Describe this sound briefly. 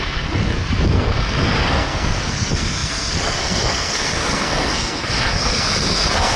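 Wind buffeting the microphone during a downhill ski run, a gusty low rumble over the steady hiss and scrape of skis on groomed snow.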